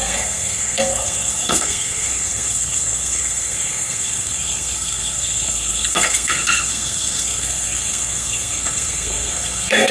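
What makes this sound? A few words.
spoon and pot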